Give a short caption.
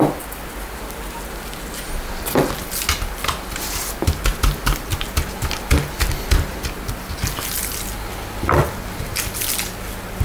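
Gloved hands patting dry rub into raw pork spare ribs and turning the slabs over on a wooden cutting board: scattered soft pats, slaps and knocks.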